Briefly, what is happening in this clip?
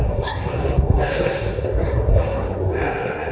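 Wind rumbling on the phone microphone.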